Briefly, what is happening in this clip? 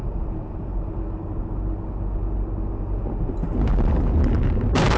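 A vehicle's road and engine rumble, starting suddenly.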